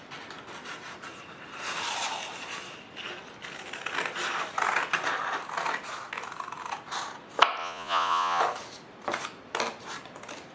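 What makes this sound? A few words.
paper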